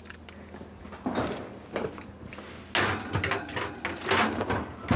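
A baking pan being put into a kitchen range's oven: a series of clunks and metal knocks as the oven door opens and the pan goes onto the rack. The oven door shuts with the loudest knock near the end.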